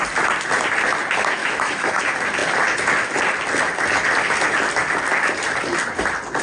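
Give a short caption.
An audience applauding.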